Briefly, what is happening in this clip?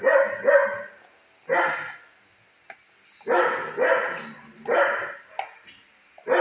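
Dog barking in repeated bouts.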